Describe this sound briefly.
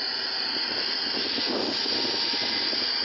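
Vehicle engine and road noise, with wind rushing past, heard from a vehicle driving along a hill road.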